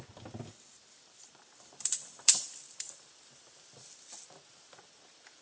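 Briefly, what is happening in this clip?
Pump-action Super Soaker water gun being pumped and squirted: irregular plastic clicks and rattles with short hissing spurts.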